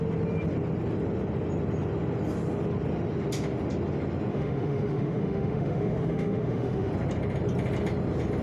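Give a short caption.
A city transit bus running, heard from inside the cabin: a steady engine and drivetrain hum with a held mid-pitched whine.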